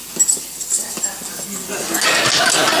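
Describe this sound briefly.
Studio audience laughter after the line, with scattered small knocks.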